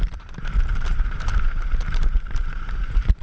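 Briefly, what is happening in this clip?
Wind buffeting the camera microphone as a Scott Gambler 720 downhill mountain bike runs fast down a gravel track, with many sharp rattles and clicks from the bike and tyres over the stones and a steady high hum.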